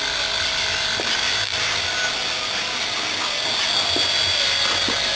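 Hermetic refrigerator compressor converted into an air compressor, running steadily with a low hum while it pumps up a small air tank, which is still at low pressure. A few faint clicks sound over the hum.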